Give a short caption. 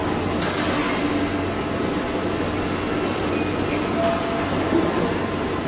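Car assembly-plant floor noise: a steady mechanical din with a low hum and occasional light metallic clinks.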